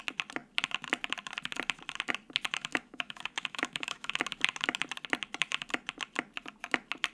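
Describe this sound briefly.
Fast, continuous typing on a KBDfans D84 75% gasket-mount mechanical keyboard with stock Water King switches on its aluminium plate, PBT keycaps and plate foam only: a dense run of keystroke clacks.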